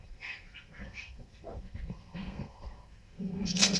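A sleeping pug breathing noisily through its short nose in short, irregular sounds, with a louder burst near the end.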